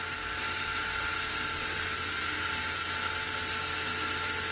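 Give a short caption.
Large band sawmill running with a steady high whine, its blade ripping lengthwise through a log with a dense hiss.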